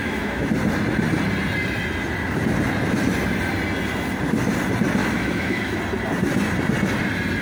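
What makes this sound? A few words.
freight train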